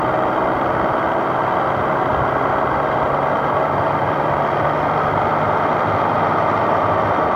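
Motorcycle riding along at steady speed: the engine's running note mixed with wind and road noise, steady and muffled.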